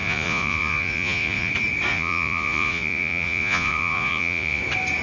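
Collared dove (local puter dove) cooing in short, repeated level notes over a continuous high-pitched insect drone, which is the loudest thing throughout.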